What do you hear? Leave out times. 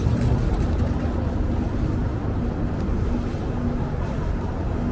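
City street ambience dominated by a steady low engine hum, as of a vehicle idling close by, over a general wash of traffic noise.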